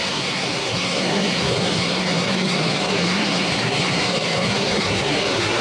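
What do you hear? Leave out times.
Haitian injection moulding machine running.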